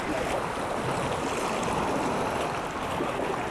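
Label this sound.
sea waves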